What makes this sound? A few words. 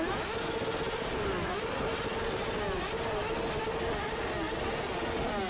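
motorcycle engine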